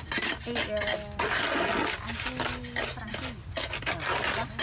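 Repeated hard clinks and scrapes on stone and cement, as the cover tile of a floor burial niche is worked into place.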